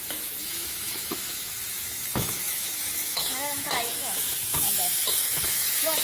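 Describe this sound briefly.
Sliced unripe durian and anchovies sizzling in hot oil in a wok, with a metal spatula scraping and clinking against the wok at irregular intervals as the food is stirred and turned. A few short squeals come from the spatula scraping the metal.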